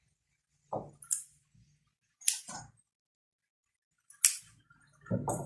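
Yardlong beans being snapped by hand into short lengths, about five crisp snaps spread over several seconds, mixed with duller knocks of the beans against a wooden cutting board.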